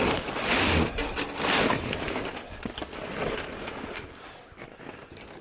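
Crunching and scraping in deep, cold snow as someone digs around a buried pile of scrap metal: a few rough strokes about a second apart that grow fainter.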